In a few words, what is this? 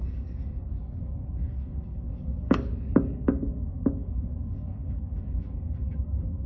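door knock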